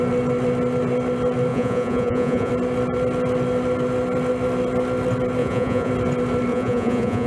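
Vehicle engine running at a steady, unchanging pitch while pushing a snow plow along a forest road, heard from inside the cab.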